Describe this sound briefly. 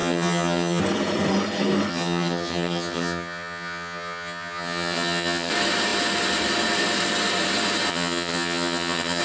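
Small metal lathe running and cutting a metal workpiece, its motor and spindle humming under the noise of the cut.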